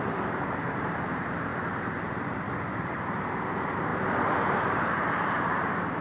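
Car-transporter truck's engine running steadily, a continuous low rumble that swells slightly about four and a half seconds in, with a single sharp click near the end.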